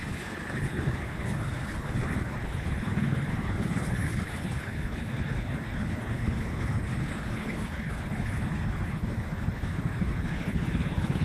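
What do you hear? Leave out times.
Motorbike traffic heard from a moving motorbike.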